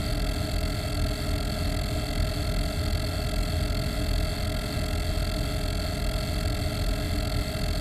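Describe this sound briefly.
Cooling fan of a Shure PA411 rack unit running steadily, close-miked about a centimetre from its grille: an even rush with a low rumble and several faint steady tones, unchanging throughout.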